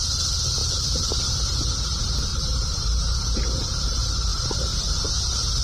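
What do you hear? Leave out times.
A dense chorus of periodical cicadas making a continuous, loud, high-pitched drone that holds steady throughout, with a thinner, lower steady whine underneath.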